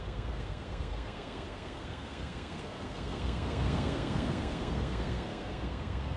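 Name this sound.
waves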